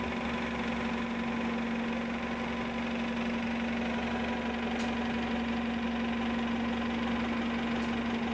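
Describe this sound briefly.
Cummins ISL-G natural-gas engine of a New Flyer XN40 Xcelsior CNG city bus idling at a stop, a steady hum with no change in pitch.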